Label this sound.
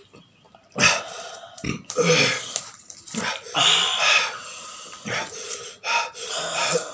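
breathing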